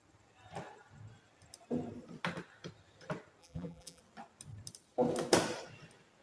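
Irregular clicks and taps as gloved hands work wires into the plastic terminal block of a single-phase energy meter, with a longer, louder burst of handling noise about four and a half seconds in.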